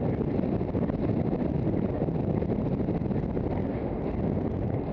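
Steady wind noise buffeting a helmet-mounted camera's microphone as the horse and rider move at speed.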